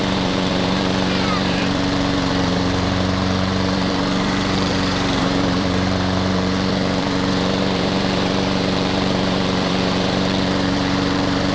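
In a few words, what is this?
lawnmower engine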